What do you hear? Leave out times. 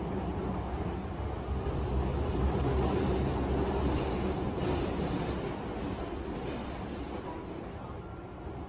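Osaka Metro 66 series subway train heard from inside the car as it gathers speed in a tunnel: the traction motors whine in tones that glide slowly upward, under a running rumble with clicks from the wheels.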